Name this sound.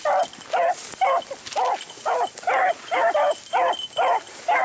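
beagle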